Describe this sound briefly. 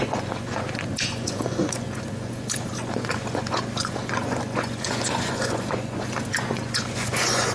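Close-up mukbang eating sounds: a person chewing and crunching a mouthful of rice and crispy fried onions.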